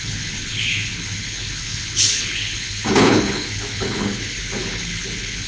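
Steady hiss of a gas stove burner under a griddle, with a few light knocks and clatters of kitchenware as the bread and its cloth are handled, the loudest about three seconds in.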